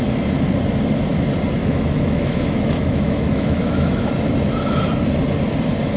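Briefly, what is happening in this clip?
Empty autorack freight cars rolling past with a steady low rumble of steel wheels on rail.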